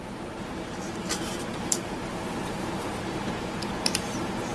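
A few faint, sharp ticks of a small screwdriver against the bottom screws of an iPhone 6 as they are worked out, over a steady low room hum.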